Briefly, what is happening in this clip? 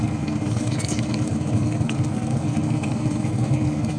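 Sauce bubbling and sizzling around tofu cubes in a nonstick frying pan while a wooden spatula stirs and turns them.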